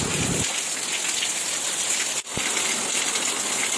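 Heavy rain falling on a wet paved courtyard: a steady hiss of downpour, with a brief break about two and a half seconds in.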